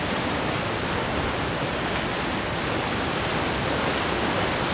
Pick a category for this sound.
Sound effects > Natural elements and explosions